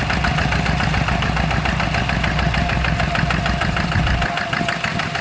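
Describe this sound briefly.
Two-wheel walking tractor's single-cylinder diesel engine chugging steadily under load as it drags a cage-wheel plough through wet paddy mud, with a rapid, even beat.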